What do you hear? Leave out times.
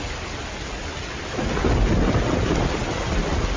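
Heavy rain falling steadily with rolls of thunder.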